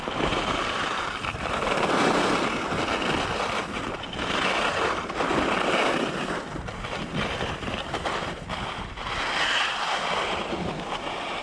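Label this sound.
skis on snow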